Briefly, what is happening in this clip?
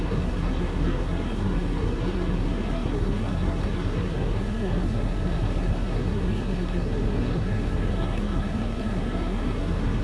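Helicopter cabin noise in flight: the engine and rotor run steadily.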